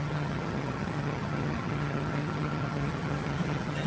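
Steady low hum of a vehicle engine running, with outdoor background noise; faint voices come in near the end.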